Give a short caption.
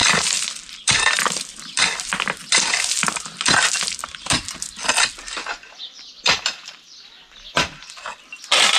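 Pickaxe, mattock and shovel digging into stony, gravelly ground.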